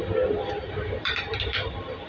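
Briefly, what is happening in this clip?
Metal spoon clinking against a small glass container while scooping ginger-garlic paste and tapping it off onto the chicken.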